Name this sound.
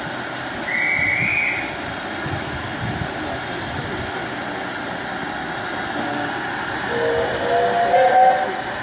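steam locomotive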